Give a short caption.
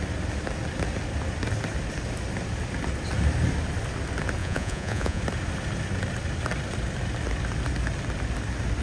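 Steady rain falling, a continuous hiss, with a low rumble underneath.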